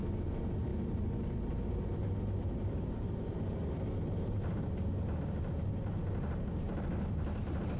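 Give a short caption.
Hino M10U inline-six diesel of a 1997 Hino Blue Ribbon HT route bus running under way, heard from inside the cabin with road noise.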